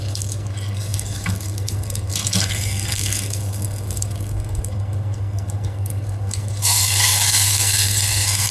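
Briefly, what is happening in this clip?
Yellowtail collar grilling on a tabletop charcoal shichirin, its fat dripping onto the hot charcoal and sizzling, with scattered sharp pops.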